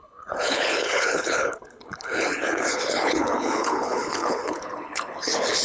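Close-miked eating sounds: wet chewing and smacking of buffalo meat and rice eaten by hand, in three bursts with a few sharp clicks.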